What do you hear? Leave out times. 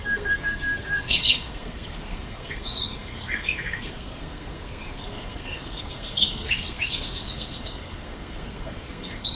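Birdsong: several birds calling in short chirps and quick trills, scattered irregularly, over a thin steady high tone.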